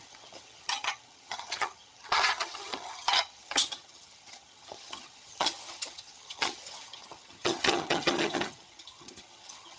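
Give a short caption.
Wood being handled and worked by hand: irregular knocks, scrapes and rubs of wood on wood.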